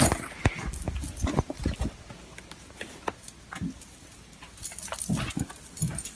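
Irregular rustling and handling noise with light metallic clinks of stacked silver bangle bracelets as hands tie leather boat-shoe laces.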